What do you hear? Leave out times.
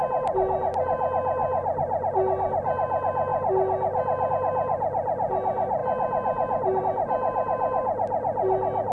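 Fire engine's siren sounding without a break in a fast warble while the truck drives on a call, heard from inside the cab with the engine running underneath.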